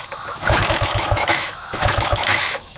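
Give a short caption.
Suzuki Shogun 125 single-cylinder four-stroke being kick-started again and again: each kick is a burst of ratcheting mechanical clatter as the engine turns over without firing. The engine has lost its ignition, with no spark at the coil output, a fault the mechanic puts down to a failed pulser.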